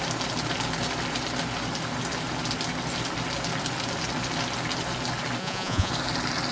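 Shrimp, string beans and malunggay leaves simmering in coconut milk in a wok: a steady soft bubbling crackle.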